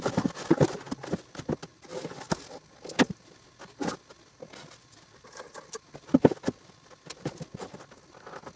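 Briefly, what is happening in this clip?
Handling noise as a wooden bookcase is lifted, shifted and held against a wall.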